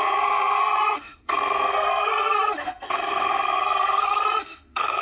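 Poodle howling: three long, steady howls of about a second and a half each, dropping in pitch as each ends, with a fourth beginning near the end.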